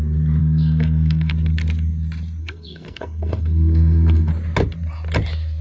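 A steady low hum, dipping briefly about three seconds in, under sharp plastic clicks and knocks as a roof monitor's wiring socket is worked loose by hand.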